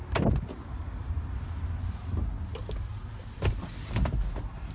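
Footsteps and the knocks and clunks of a truck's cab door as someone climbs into the cab, over a steady low rumble. The loudest knock comes about half a second in, and a few more follow near the end.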